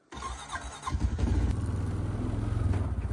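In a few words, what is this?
ATV engine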